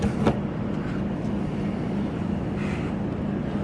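Steady low machine hum, with a few faint clicks about half a second in.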